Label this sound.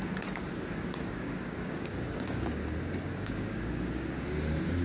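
traffic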